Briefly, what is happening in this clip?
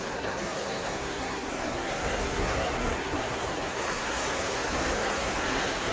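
Sea surf breaking and washing up the beach.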